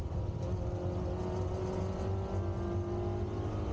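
Peugeot 106 Rallye's four-cylinder petrol engine at high revs under full load, heard from inside the stripped cabin, its pitch climbing slowly as the car accelerates.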